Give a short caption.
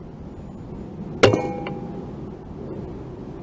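Brocock BRK Ghost PCP air rifle firing at rats.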